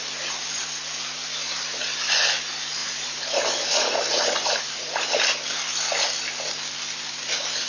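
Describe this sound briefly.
Steady hiss with a faint electrical hum from an outdoor webcam microphone.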